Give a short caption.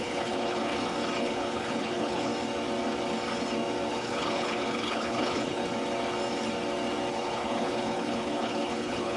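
Metal lathe running steadily with a whine of several fixed tones while a hand file is held to the spinning collar to chamfer its edge.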